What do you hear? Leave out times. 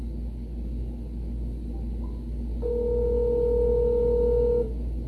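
Ringback tone of an outgoing call on a smartphone, heard through the phone's speaker.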